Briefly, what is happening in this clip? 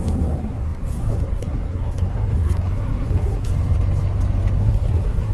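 Heavy diesel truck engine running steadily under way, heard from inside the cab with road noise, as a continuous low drone.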